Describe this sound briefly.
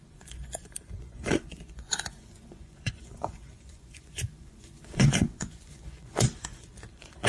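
Hands squeezing and poking slime, including slime packed with foam beads: a string of sharp pops, clicks and crackles.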